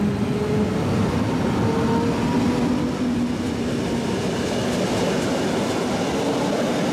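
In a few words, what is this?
train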